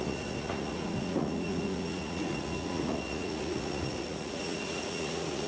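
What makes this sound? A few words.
aircraft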